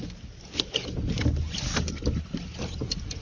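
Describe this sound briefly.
Low rumble of water and wind against a plastic fishing kayak's hull, with frequent sharp knocks and rattles as fishing gear and a landing net are handled on board while a hooked fish is played.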